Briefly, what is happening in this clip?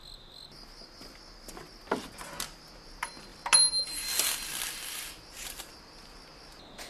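Crickets chirping steadily in a high, pulsing note. A few sharp clicks and knocks.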